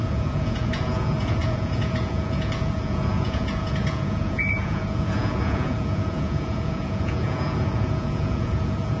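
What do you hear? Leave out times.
2002 Mazak FH-4800 horizontal CNC machining center running under coolant.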